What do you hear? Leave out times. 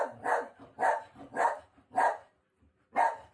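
A dog barking: a single bark, a short pause.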